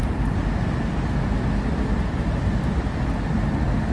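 Steady outdoor background of distant road traffic, a low even rumble with no distinct events.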